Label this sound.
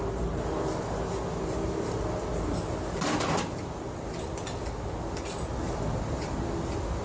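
knock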